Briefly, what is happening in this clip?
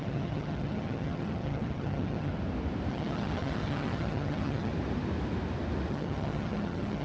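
Ocean surf: a steady rush of waves breaking and washing ashore, swelling a few times as bigger waves break.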